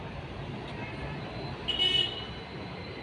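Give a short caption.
Road traffic as a city bus draws up to a stop, with two loud, high-pitched squeals.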